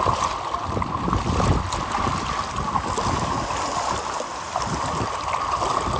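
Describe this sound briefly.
Shallow sea water sloshing and lapping, with many small irregular splashes and wind on the microphone giving a steady hiss underneath.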